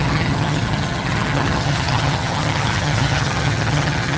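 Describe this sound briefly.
ATV engine running steadily while riding.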